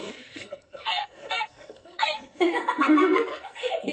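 People laughing: a few short bursts of laughter, then louder, denser laughter from about two and a half seconds in.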